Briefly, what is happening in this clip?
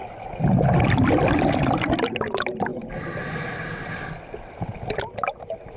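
Scuba diver breathing through a regulator underwater.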